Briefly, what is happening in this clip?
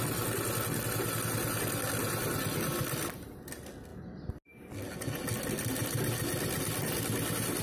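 Sewing machine running steadily, stitching through satin fabric.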